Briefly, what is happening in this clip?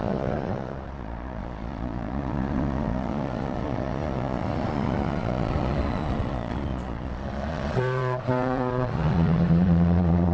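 A procession of diesel lorry tractor units passing one after another on a wet road. The engines and tyre hiss rise and fall as each truck goes by.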